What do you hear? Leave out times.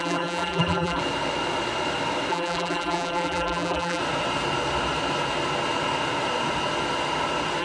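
Hand-held hair dryer running steadily on a chinchilla's fur: an even rush of air with a thin, steady whine.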